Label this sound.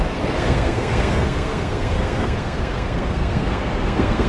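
ocean waves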